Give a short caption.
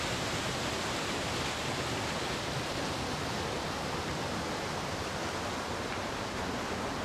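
Waterfall pouring onto rock: a steady, loud rush of falling water.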